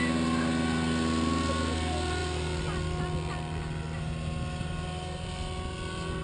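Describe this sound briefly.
Goblin 700 radio-controlled helicopter's rotors and drive running with a steady whine.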